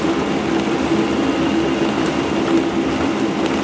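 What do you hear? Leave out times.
Boeing 747-8i's GEnx engines at taxi power, heard inside the passenger cabin: a steady hum made of several low tones over a constant rush of noise, with a few faint clicks.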